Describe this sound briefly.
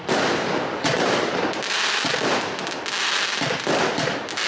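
A 0.8-inch consumer fireworks cake firing shot after shot in rapid succession: the thump of each tube launching and the bangs and crackle of the bursting shells, which include crackling cracker effects.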